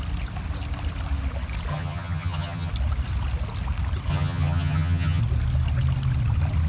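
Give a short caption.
Shallow creek water flowing steadily over rocks.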